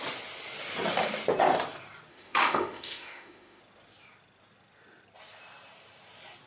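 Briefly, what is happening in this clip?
Kitchen sounds.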